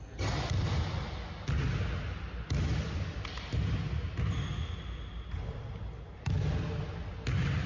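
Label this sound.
basketball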